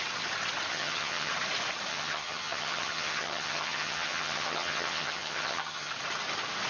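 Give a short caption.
Heavy rain, with a stream of water pouring off a roof edge and splashing steadily into a muddy puddle below.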